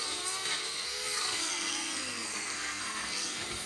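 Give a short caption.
Handheld electric grinder with a trimming disc cutting a cow's hoof, its whine rising and falling in pitch as the disc bites into the horn and eases off.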